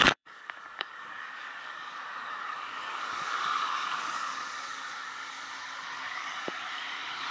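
Distant road traffic: an even hiss that swells and eases, with a faint steady hum under it and a few small clicks. A loud rush of wind or handling noise on the microphone cuts off abruptly about half a second in.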